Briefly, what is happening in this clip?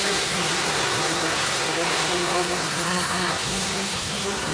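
Quadcopter's four DYS D4215 650kv brushless motors spinning 10-inch propellers, a buzzing whine with its pitch wavering up and down as the throttle changes.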